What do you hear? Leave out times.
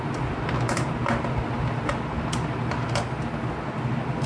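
Small screwdriver clicking and ticking against the screws and plastic bottom cover of a Dell Inspiron laptop as the cover screws are tightened, in scattered irregular clicks over a steady low hum.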